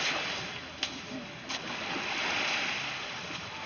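Small waves washing onto a sandy beach: a hiss of surf that swells and fades twice, with a couple of sharp clicks in between.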